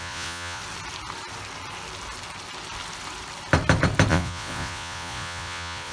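Minced meat and tomato sauce sizzling steadily in a frying pan, as a glass of water is poured in at the start. About four seconds in comes a quick run of about five knocks as the wooden spoon stirs against the pan.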